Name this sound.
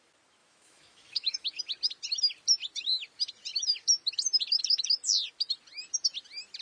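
goldfinch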